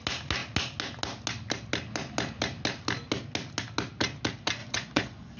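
A small hammer pounding pieces of soft black slate on a plastic sheet in quick, even strokes, about five a second, crushing them to powder. The strokes stop a little after five seconds in.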